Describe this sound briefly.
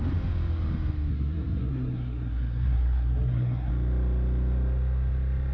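BMW R1250GS Adventure's boxer twin engine pulling hard under acceleration.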